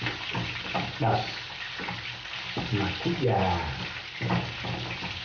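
Meat sizzling in a frying pan on a gas stove, with a wooden spoon stirring and scraping in a pot in repeated strokes.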